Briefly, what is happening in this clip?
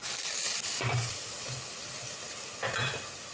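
Tofu-and-besan-flour omelette batter frying in a wok, with a glass lid on the wok.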